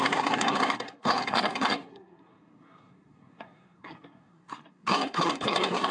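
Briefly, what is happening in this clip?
Impact wrench with a socket on a mower blade bolt, running in rattling bursts.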